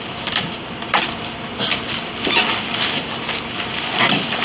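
Loppers cutting woody stems: a few short, sharp snips and snaps, the loudest about a second in and just after four seconds.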